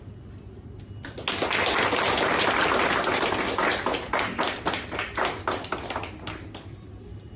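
A small group applauding: the clapping starts suddenly about one and a half seconds in, is dense for a couple of seconds, then thins to scattered claps and dies away near the end.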